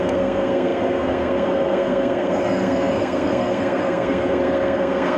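Electric train standing at a platform, its onboard equipment giving a steady hum with a constant whining tone. A higher, thinner whine joins about two and a half seconds in.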